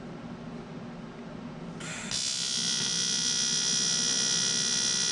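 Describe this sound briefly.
Eastwood TIG 200 welder running an AC TIG arc.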